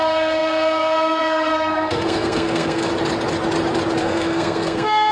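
Diesel locomotive horn held in a long steady blast. About two seconds in the sound changes abruptly to a lower steady horn tone over running-train noise. Near the end comes a short, louder, higher-pitched horn blast.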